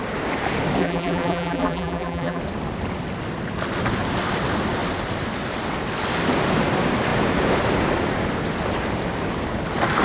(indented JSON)
{
  "title": "Lanyu Township, Taitung County - In the dock",
  "date": "2014-10-29 15:46:00",
  "description": "In the dock, Waves and tides\nZoom H2n MS +XY",
  "latitude": "22.00",
  "longitude": "121.58",
  "altitude": "10",
  "timezone": "Asia/Taipei"
}